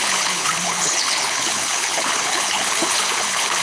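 Shallow river running over stones, a steady trickle with faint gurgles.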